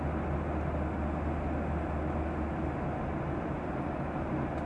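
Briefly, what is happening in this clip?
Steady rushing cabin noise of an aeroplane in flight, heard from a window seat.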